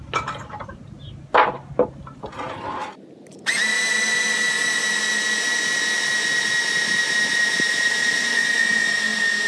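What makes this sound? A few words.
camper jack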